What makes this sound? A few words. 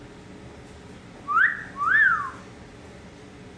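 parrot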